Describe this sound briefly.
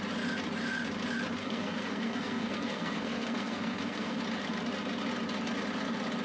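Metal lathe running steadily while a boring bar cuts the 8-degree taper of the ER32 collet seat inside the bore.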